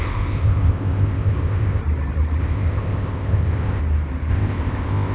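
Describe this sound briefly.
Road traffic on a city street: a steady low rumble of car engines running.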